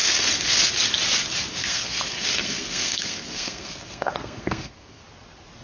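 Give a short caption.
Dry straw rustling and crackling as a hand rummages through it close up, in two long stretches with a short pause between.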